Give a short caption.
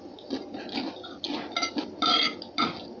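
A person eating close to the microphone: crunchy chewing in bursts, with metal spoon and fork clinking and scraping on a plate.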